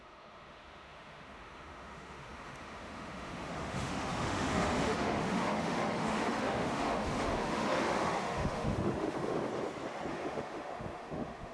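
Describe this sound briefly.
Regional electric multiple-unit train passing through a station at speed.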